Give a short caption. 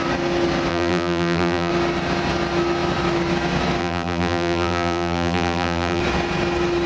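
Drilling rig machinery running steadily during casing running: a loud, unbroken engine-like rumble with a steady whine held over it.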